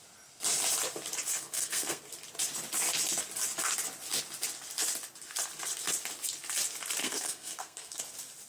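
Goldfish crackers snack bag being crinkled and folded closed by hand: a busy run of sharp crackles that starts abruptly about half a second in and tapers off near the end.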